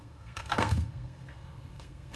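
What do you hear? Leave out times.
Hard plastic cordless drills being handled and set down on a surface: a few separate knocks and clacks.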